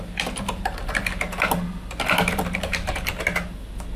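Typing on a computer keyboard: a quick run of key clicks lasting about three seconds as a short sentence is typed and sent.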